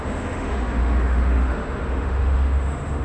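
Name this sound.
truck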